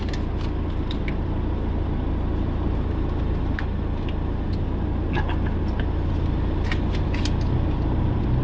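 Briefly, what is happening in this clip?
Motorhome engine idling as a steady low hum, heard from inside the cab, with scattered small clicks and clinks as coins are handled and fed into a motorway toll machine.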